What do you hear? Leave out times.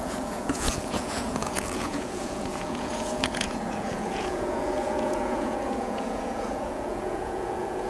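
Off-road vehicle's engine running steadily at idle.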